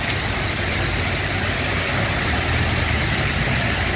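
Rain falling steadily onto a wet street, an even hiss with a low rumble underneath.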